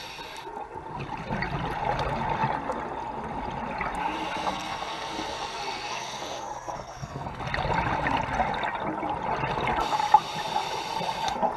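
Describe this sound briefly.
Scuba regulator breathing underwater.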